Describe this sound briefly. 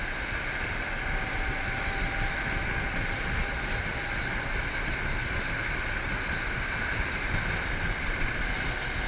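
Wind rushing over the microphone and road noise from a small motorbike riding at speed.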